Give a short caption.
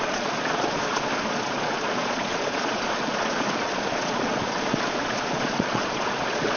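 Shallow stream rippling over stones, a steady, even sound of running water with no breaks.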